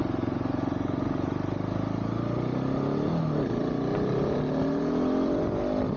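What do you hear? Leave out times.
Supermoto motorcycle engine running steadily under the rider, heard from on the bike.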